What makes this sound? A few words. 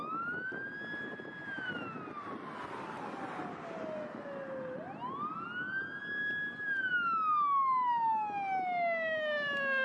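siren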